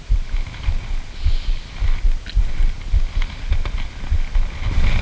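Wind buffeting an action camera's microphone: an uneven low rumble that gusts and drops every fraction of a second, with a few faint ticks of handling.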